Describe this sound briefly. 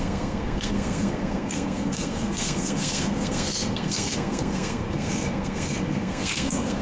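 Felt-tip marker scratching on brown pattern paper, with paper rustling as the pattern is handled: short scratchy strokes in scattered clusters, over a steady low hum.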